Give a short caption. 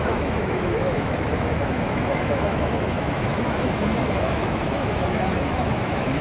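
Floodwater rushing steadily across a road and spilling over its edge, with many people talking indistinctly in the background.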